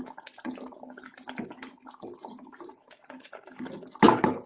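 Chicken curry gravy coming to the boil in a pan, bubbling with many small quick pops. One loud knock about four seconds in.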